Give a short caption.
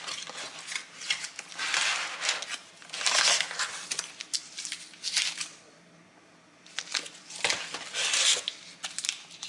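Kitchen food-prep sounds: irregular clatters and scrapes of utensils against dishes and pans, with some rustling.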